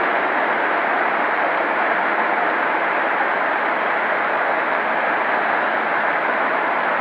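Steady rolling rumble and hiss of an O scale model freight train's cars running past on the track, even in level throughout.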